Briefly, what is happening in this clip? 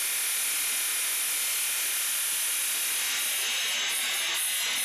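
Automatic rotary polishing machine buffing a stainless steel mug: a steady, loud hissing whir of the wheel on the metal.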